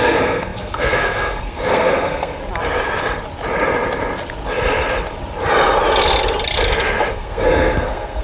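A cyclist breathing hard while pedalling uphill, about one heavy breath a second, over a low rumble of wind on the microphone.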